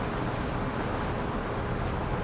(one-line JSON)
{"title": "lipari castle - above harbour", "date": "2009-10-19 12:10:00", "description": "lipari harbour, 50m above, near old castle", "latitude": "38.47", "longitude": "14.96", "altitude": "6", "timezone": "Europe/Berlin"}